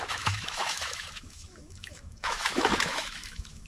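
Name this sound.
fish splash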